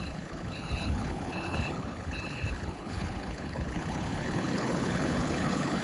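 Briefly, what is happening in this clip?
Cat DP40N1 forklift's diesel engine running as the forklift drives and manoeuvres, its speed rising and falling.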